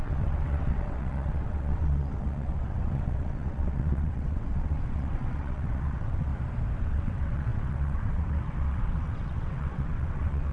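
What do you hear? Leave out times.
Wind buffeting the microphone: a loud, steady low rumble that flutters without letting up.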